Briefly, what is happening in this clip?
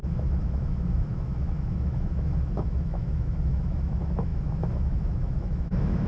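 Pickup truck driving on a gravel dirt road, heard through a camera mounted outside on the hood: a steady low rumble of wind on the microphone and tyres on gravel.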